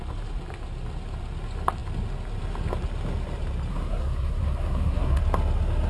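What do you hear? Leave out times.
Small pickup truck driving along a rough dirt track: a low engine and tyre rumble that grows louder as it comes closer, with scattered sharp clicks and crunches of stones underfoot or under the wheels.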